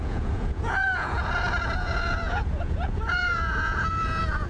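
A young man's high-pitched voice wailing in two long held, slightly bending notes, over the steady low rumble of a car driving on the highway.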